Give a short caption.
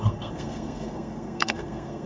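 Notification-bell ding from a subscribe-button overlay.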